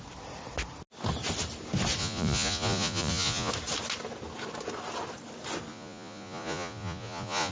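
Light rustling and scraping with scattered soft knocks as a sheet of cork is handled and pressed onto a van's wall.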